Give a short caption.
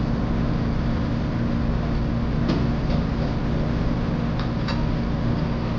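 Steady low mechanical hum of restaurant background noise.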